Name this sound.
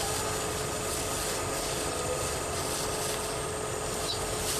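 rustling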